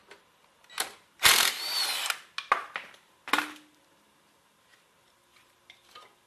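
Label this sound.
impact wrench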